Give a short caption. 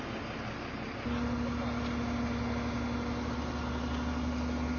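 Fire truck engine running steadily.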